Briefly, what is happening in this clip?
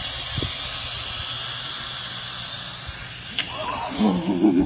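Small white quadcopter's propellers whirring with a steady hiss as it hovers low over the grass.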